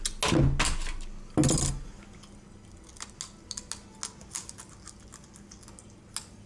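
Close-miked eating: two louder handling noises in the first two seconds, then soft clicks and smacks of a mouth chewing finger food, several a second.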